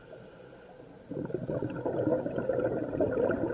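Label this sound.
scuba regulator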